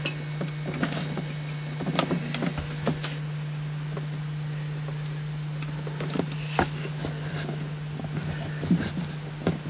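Steady low hum under scattered light clicks and knocks from a handheld camera being carried and handled while walking through a room; the sharpest click comes about three-quarters of the way through.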